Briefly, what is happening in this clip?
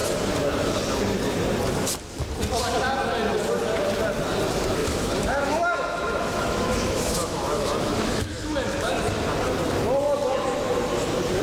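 Sports-hall ambience during a judo bout: scattered voices of people in the hall talking and calling out, coming and going, over a steady low hum.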